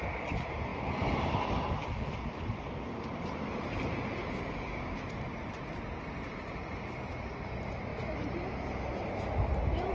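Wind blowing across the microphone: a steady rush of noise with uneven low gusts.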